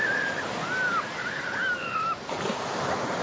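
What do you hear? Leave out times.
Surf breaking and washing up a sandy beach: a steady rush of small waves.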